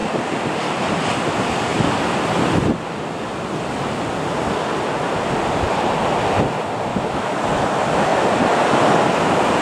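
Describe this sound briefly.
Steady jet roar from the Pratt & Whitney JT8D engines of a taxiing Boeing 737-200, mixed with wind buffeting the microphone.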